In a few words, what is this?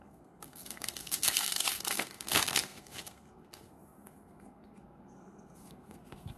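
booster pack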